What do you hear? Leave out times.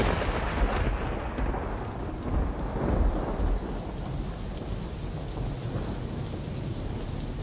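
Thunder.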